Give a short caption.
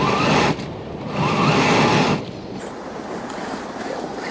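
Steady wash of waves and wind.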